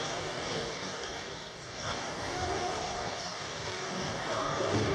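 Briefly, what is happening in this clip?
Indoor swimming pool ambience: a steady wash of water noise.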